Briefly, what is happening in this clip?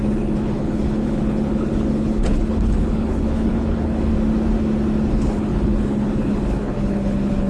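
Car engine and road rumble heard from inside the cabin while driving.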